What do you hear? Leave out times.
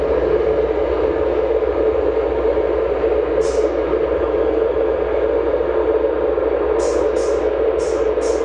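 Vixen Aquablast 1215 vapor blast cabinet running: its nozzle sprays a mix of water, high-pressure air and glass bead onto a transmission axle stub.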